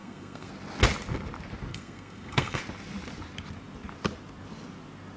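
Plastic laundry basket lined with aluminium foil being handled: three sharp knocks, each about a second and a half after the last, with light rustling and smaller clicks between.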